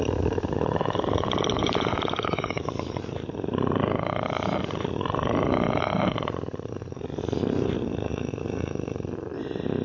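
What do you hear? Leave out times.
A loud, rough roaring sound score.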